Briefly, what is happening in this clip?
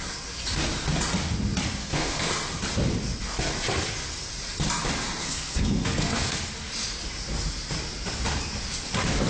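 Boxing gloves landing punches in sparring: irregular thuds and slaps, some coming in quick combinations of two or three.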